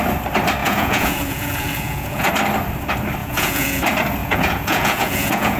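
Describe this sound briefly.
Hydraulic excavator chopping an old oil palm trunk into chips with its bucket: continuous irregular crunching and cracking of fibrous wood over the running engine.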